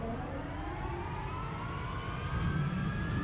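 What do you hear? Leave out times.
Unlimited hydroplane's Lycoming T55 turbine engine starting up and spooling.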